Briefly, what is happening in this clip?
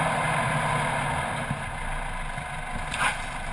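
Four-wheel-drive vehicle driving on a sandy desert track.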